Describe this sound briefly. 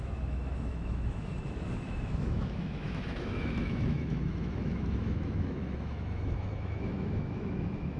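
City street traffic noise: a steady low rumble with a faint, thin high whine held over it.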